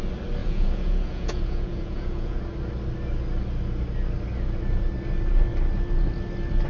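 Car engine and road rumble heard from inside the cabin while driving, steady and low, with a faint steady engine tone. A single sharp click about one and a half seconds in.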